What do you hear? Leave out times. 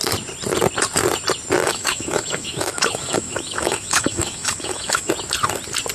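Close-up crunching and cracking of boiled crab shell as it is broken apart by hand and chewed.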